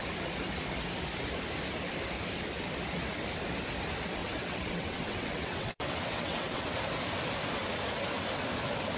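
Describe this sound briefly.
Water rushing over the boulders of a rocky mountain stream: a steady hiss with no distinct events.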